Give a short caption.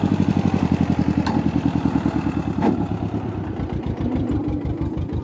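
Eicher tractor's diesel engine running under load as it tows a trolley of soil past at close range, with an even pulsing beat.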